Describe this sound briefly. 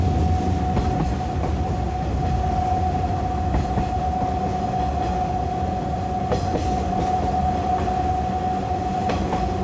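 Inside a 185-series electric train running down the Usui Pass grade: a steady rumble of wheels on rail with a steady high-pitched hum over it and a few faint rail-joint clicks.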